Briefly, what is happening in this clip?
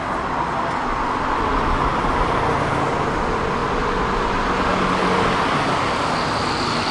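Tram running along its tracks.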